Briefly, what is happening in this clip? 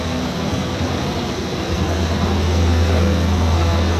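Canal tour boat's engine running with a steady low drone under a wash of water and hull noise, heard from inside the cabin.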